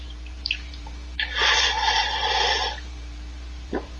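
Slurping udon noodles from a bowl held to the mouth: one slurp lasting about a second and a half, with a few light clicks just before it.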